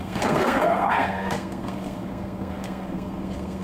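A brief soft rustle of movement about half a second in, then quiet room tone with a steady low electrical hum.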